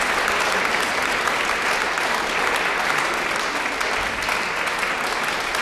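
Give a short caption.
Concert hall audience applauding, breaking out at once and holding steady.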